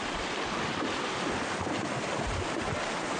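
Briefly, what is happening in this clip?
Horses' hooves splashing and knocking on stones as they wade a shallow, rocky creek, over the steady rush of the running water.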